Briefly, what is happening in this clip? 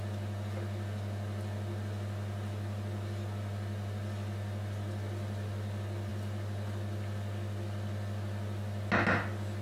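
A stainless steel mixing bowl and a spatula knocking against a round metal cake pan as cake batter is scraped in: a few sharp clanks.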